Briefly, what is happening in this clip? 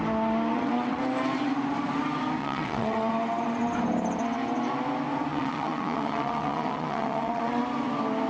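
Renault Mégane Trophy race cars' V6 engines accelerating hard past the track side. Each engine note climbs in pitch, drops at an upshift and climbs again, several times over. The notes of more than one car overlap.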